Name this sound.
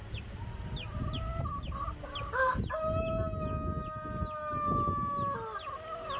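rooster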